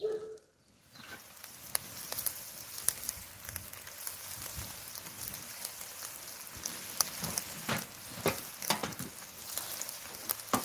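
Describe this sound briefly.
Ground beef and onion frying in a large black pan over a wood fire.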